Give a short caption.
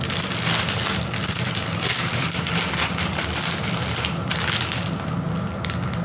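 Plastic ramen noodle packet crinkling and crackling as it is twisted and torn open by hand, with many sharp crackles.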